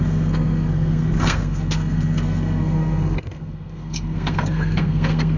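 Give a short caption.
Truck engine idling steadily, with scattered metallic clinks and clanks as a tow chain is hooked to a truck's frame.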